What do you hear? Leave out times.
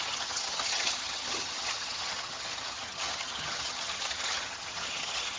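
Chicken fried rice sizzling in a nonstick pan as it is stirred and chopped with a spatula: a steady frying hiss with many small crackles and scrapes.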